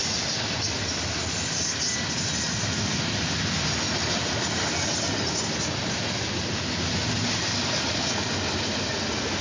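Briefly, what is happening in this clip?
CN freight train's cars (tank cars, coil cars, gondolas) rolling past close by.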